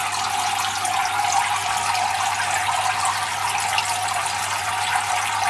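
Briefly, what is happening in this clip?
Steady trickling splash of water falling from a filter return pipe into a tank's water, over a low steady hum.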